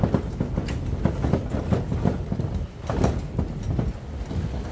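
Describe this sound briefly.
Low rumbling buffeting on the microphone with dense, irregular clattering and knocks, the sound of moving along a rough dirt road.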